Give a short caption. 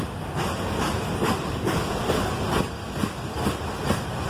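Freight cars rolling past below: a steady rumble of steel wheels on the rails.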